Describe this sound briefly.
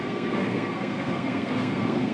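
JR Kyushu 103 series (103-1500) electric train running at speed between stations, heard from inside motor car KuMoHa 103-1512: a steady rumble of wheels on rail with a constant high whine and a few faint clicks.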